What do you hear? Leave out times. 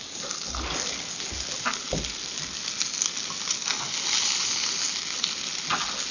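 Pork-wrapped rice balls sizzling in an oiled frying pan, just uncovered after steam-frying. There are a few light knocks and clicks as a spoon turns them.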